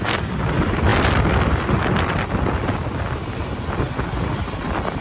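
Wind buffeting the microphone in gusts over a steady low rumble.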